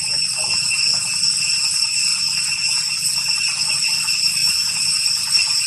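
Insects droning in the surrounding forest: a steady, high-pitched continuous whine with a couple of higher overtones, unbroken throughout.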